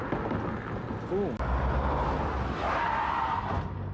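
Street traffic at a speed bump: a car passes with engine rumble and tyre noise, a few short knocks among it.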